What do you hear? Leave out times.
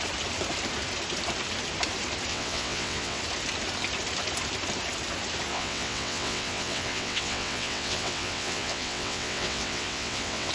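Heavy rain falling steadily: an even hiss of rain with many sharp individual drop hits scattered through it.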